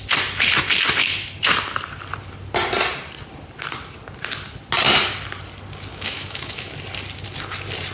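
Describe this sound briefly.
Slime being squeezed and mixed by hand with foam beads and other add-ins.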